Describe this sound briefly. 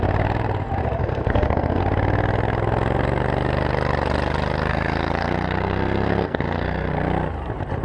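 Turbocharged 26 hp Briggs & Stratton 724cc V-twin lawn mower engine running hard, its revs rising and falling repeatedly, with several short drops in between.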